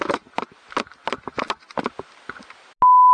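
A loud, steady, single-pitch censor bleep, about half a second long, that starts and stops abruptly about two and a half seconds in. Before it comes a run of irregular clattering knocks and rustles.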